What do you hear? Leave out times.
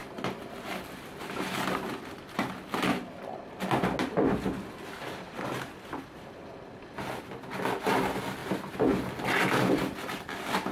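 Clear plastic wrapping being crinkled and torn off a parcel by hand: irregular crackles and rustles, with a couple of quieter pauses.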